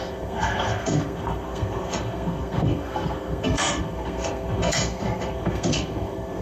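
Scattered light metallic clicks and knocks of hand work on the camera mount's T-bolts being undone, about one a second, the loudest about three and a half seconds in, over a faint steady hum.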